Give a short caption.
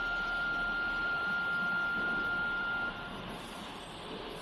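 Wire layer rewinding machine running, spooling submerged arc welding wire onto a coil with a steady mechanical noise.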